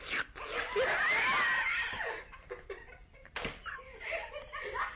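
Uncontrollable, hysterical laughter: a high-pitched shrieking laugh held for about a second, then breaking into gasping, choppy bursts of laughing. A sharp slap comes about three and a half seconds in.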